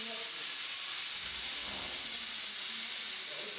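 A loud, steady hiss.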